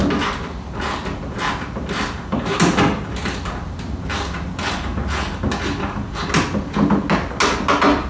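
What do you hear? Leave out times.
Plastic wheel-well liner and trim of a Jeep Renegade being worked by hand, giving an irregular run of sharp plastic clicks and knocks.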